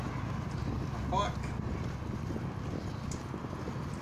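Steady low rumble of road traffic and wind noise on the microphone of a moving e-bike, with a brief voice-like sound about one and a half seconds in.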